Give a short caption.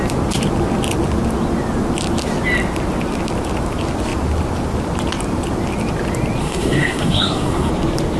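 Eastern gray squirrel cracking and chewing bird seed and nuts, a run of small sharp crunches and clicks at irregular intervals.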